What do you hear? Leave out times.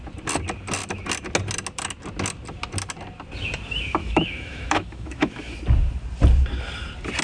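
Hand ratchet with a 7 mm socket clicking in quick runs as it backs out the screws holding a car's dashboard nav screen, with short pauses between runs.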